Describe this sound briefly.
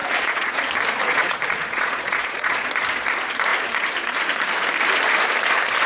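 Large audience applauding.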